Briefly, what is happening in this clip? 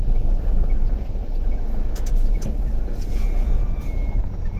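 Tractor-trailer's diesel engine running low and steady, heard from inside the cab.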